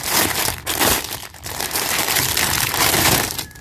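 Clear plastic bag crinkling and rustling as it is opened and a pair of gloves pulled out of it; the crackling stops shortly before the end.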